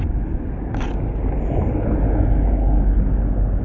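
Outdoor street ambience: a low rumble that swells to its loudest about two to three seconds in and eases off, with a single short click about a second in.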